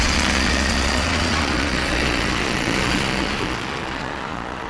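Heavy dump truck driving past on the road, its engine and tyres loud at first and fading over the next few seconds.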